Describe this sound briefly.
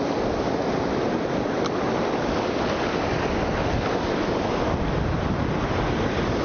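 Ocean surf breaking and washing over the shallow sand, a steady rushing, with wind buffeting the microphone.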